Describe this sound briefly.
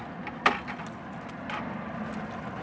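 A metal pipe striking a freshly caught mackerel hanging at a boat's side: a few sharp knocks.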